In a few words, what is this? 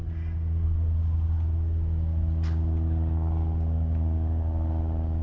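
engine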